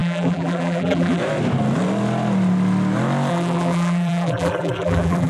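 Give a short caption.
Mega truck engine revving hard in repeated surges as it drives the mud bog course.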